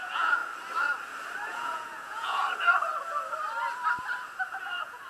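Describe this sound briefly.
Several raft riders' voices calling out and exclaiming over water sloshing and rushing around a river-rapids raft.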